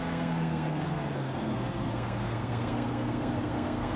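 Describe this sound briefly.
BMW E30 M3's S14 four-cylinder engine heard from inside the cabin at racing speed, running high revs.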